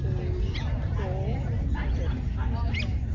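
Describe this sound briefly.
Indistinct talking of people nearby over a steady low hum.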